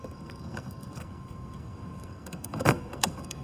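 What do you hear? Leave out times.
Keys jangling and a key working the lock of a Honda Helix scooter's fuel-filler lid.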